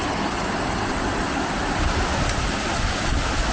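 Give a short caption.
Strong wind buffeting the microphone: a loud, steady rushing noise with uneven gusts in the low end.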